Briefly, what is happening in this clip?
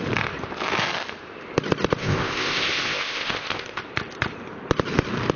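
Geisha Event Immortal Gold, a 100-shot 30 mm fireworks cake, firing in an unbroken rapid run of shot launches and bursts over steady crackling.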